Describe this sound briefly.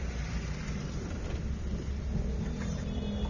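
Car engine and road noise, steady and heard from inside the cabin.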